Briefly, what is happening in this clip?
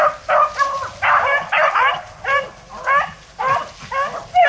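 A pack of rabbit-hunting dogs in full cry, many voices baying and yelping over one another without a break as they run a freshly jumped rabbit.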